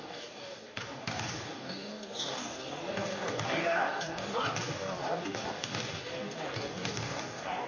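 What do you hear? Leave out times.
Volleyball match in a school gym, echoing: many overlapping voices of players and spectators calling out, with thumps of the ball being bounced and struck.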